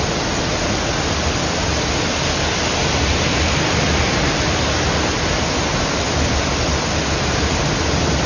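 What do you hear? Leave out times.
Heavy rain pouring down steadily, a dense, even hiss of drops.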